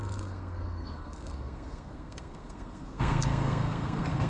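Motor vehicle traffic close by: a low engine hum fades away, then about three seconds in a louder vehicle comes through suddenly.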